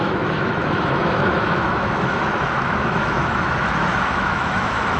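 Jet engines of a Boeing 777F freighter, its General Electric GE90 turbofans running at low taxi power close by: a steady, even rumble with a hiss on top.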